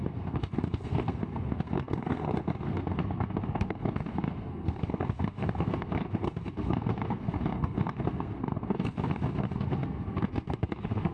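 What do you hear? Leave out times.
Dense fireworks barrage.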